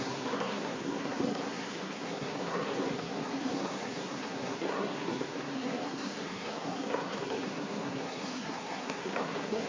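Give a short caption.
Small clicks and taps of knives on cutting boards over quiet factory room noise.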